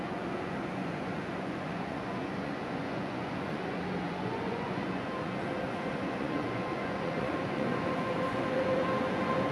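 Taiwan Railway EMU500 electric multiple unit pulling away from the platform: its traction motors set up a whine that rises in pitch about four seconds in, then holds steady as the train speeds up, growing louder as it draws near.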